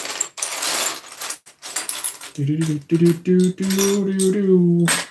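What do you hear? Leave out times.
Loose plastic LEGO bricks clattering and rattling as hands rummage through a pile of pieces on a wooden table.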